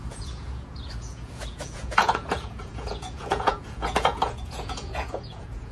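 Primer bulb on a Briggs & Stratton 4.5 hp small engine pressed several times in a row, a run of short squeaky puffs, priming the carburettor for a start.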